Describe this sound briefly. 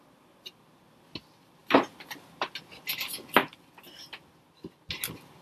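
Handling noise close to the microphone.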